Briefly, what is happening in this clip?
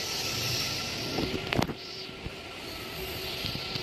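Steady mechanical background noise of a workshop.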